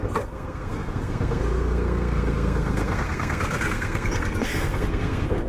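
A scooter pulls away and rides along the road, its engine running under heavy wind buffeting on the helmet-mounted microphone. The low rumble grows heavier about one and a half seconds in as the scooter gets under way.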